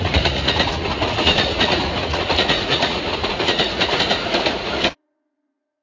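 Amtrak passenger coaches rolling past: a steady rush of steel wheels on rail with rapid clicking over the rail joints. It cuts off abruptly about five seconds in.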